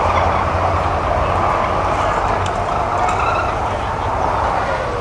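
Indistinct babble of many voices from a crowd of cyclists and walkers, with a steady low rumble underneath.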